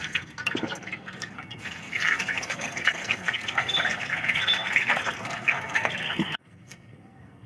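Water poured from a steel mug, splashing over chopped vegetables in a stainless-steel colander as they are rinsed. It stops abruptly about two-thirds of the way through.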